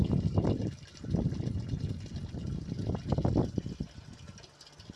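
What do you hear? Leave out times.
Small water pump humming steadily, with water trickling through the panel's cooling run; the hum drops out briefly a couple of times.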